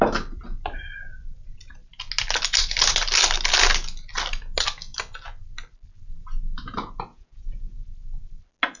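Foil wrapper of a trading-card pack crinkling and crackling as it is torn open and pulled away, densest about two and a half to four and a half seconds in, followed by a few separate clicks of the cards being handled.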